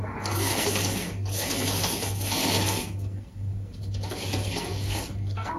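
A fabric roman blind being pulled up by its cord mechanism: a rhythmic mechanical whirring with a low hum pulsing two or three times a second, and rustling as the fabric gathers.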